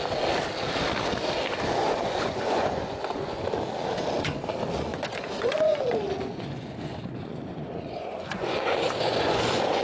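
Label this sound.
skateboard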